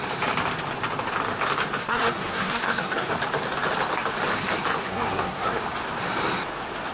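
Light, irregular patter of dripping rainwater on wet ground and sheet-metal roofs, busiest in the middle. A faint short high note recurs every couple of seconds.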